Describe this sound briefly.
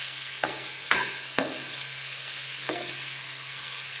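Chopped onions and tomatoes frying in oil in a non-stick kadai with a steady sizzle.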